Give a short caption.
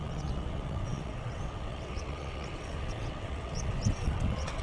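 Steady low rumble of distant jet aircraft engines with a faint held whine, while small birds chirp in short high notes throughout.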